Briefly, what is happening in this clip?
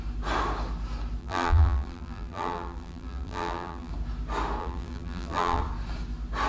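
A man breathing hard during fast bodyweight squats.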